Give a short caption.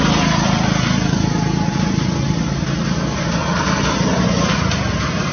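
Outdoor background noise with a motor vehicle engine running.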